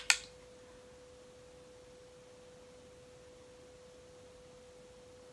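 Two quick, sharp clicks a fraction of a second apart as a makeup compact and brush are handled, followed by a faint, steady hum.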